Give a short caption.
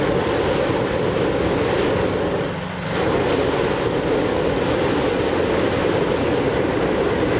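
Small airship's pusher-propeller engine running loudly, with rushing noise that rises and falls.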